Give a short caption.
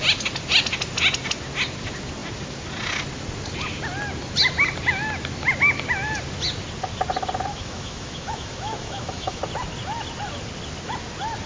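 Outdoor ambience with short, high animal calls that come in quick clusters several times, over a faint steady background.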